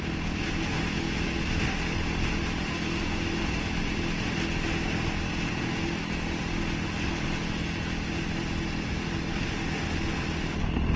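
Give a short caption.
Yamaha YFZ450R sport quad's single-cylinder four-stroke engine running at a steady pitch while cruising, with wind rush on the helmet microphone.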